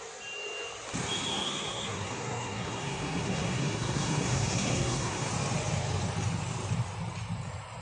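A road vehicle passes, its engine and tyre noise swelling and then fading over several seconds. Two short high beeps come just before it builds, about half a second and a second in.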